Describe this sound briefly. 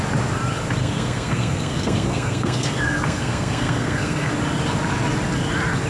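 Birds chirping and calling over a steady low rumble.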